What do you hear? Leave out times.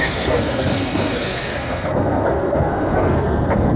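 Hunslet narrow-gauge steam locomotive standing in steam over a constant rumbling background.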